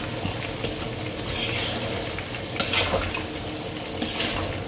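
Crab masala gravy being stirred in a pan as it cooks: a spoon scrapes the pan three times over a steady low sizzle.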